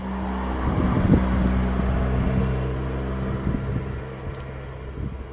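A motor vehicle's engine passing by, a steady low hum that swells about half a second in and fades over the last seconds.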